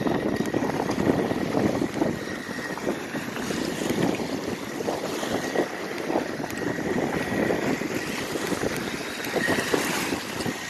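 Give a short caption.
Wind buffeting the phone's microphone and small waves breaking on the shore.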